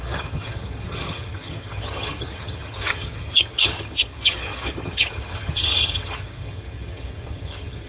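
Birds chirping: a quick run of small high chirps in the first couple of seconds, then several louder single sharp chirps between about three and five seconds in, and a brief hiss near six seconds.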